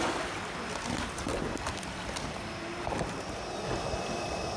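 A few scattered knocks and slaps as a dip net full of live fish is handled over a plastic basin, then a steady background.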